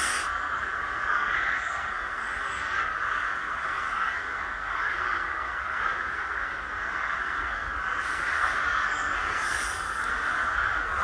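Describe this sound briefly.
Many crows cawing at once at a treetop nesting colony, a dense chorus of overlapping calls with no break.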